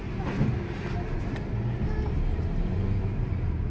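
Low, steady rumble of a car's engine and tyres heard from inside the cabin as the car pulls away at low speed, a little louder in the second half.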